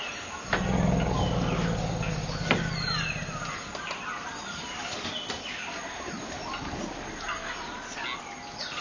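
Forest elephant rumbling: one deep, low call about three seconds long, starting about half a second in. It is a contact rumble calling for her family group. Birds chirp throughout.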